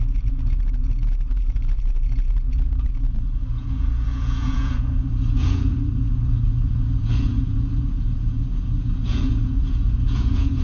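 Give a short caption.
Demolition derby car's engine running loud and steady under load, heard from inside the gutted, stripped-out cabin.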